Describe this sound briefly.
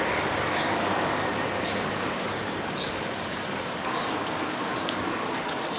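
Small kitchen knife peeling a raw turnip by hand, the blade scraping and cutting through the skin in short strokes, over outdoor background noise with faint bird chirps.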